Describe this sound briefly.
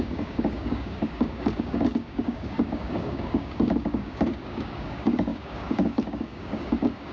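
Kintetsu electric train running, heard from inside the carriage: a steady rumble with many irregular clicks, knocks and rattles from the car body and running gear.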